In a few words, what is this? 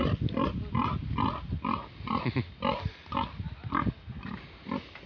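pig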